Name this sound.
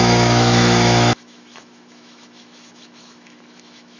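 bench grinder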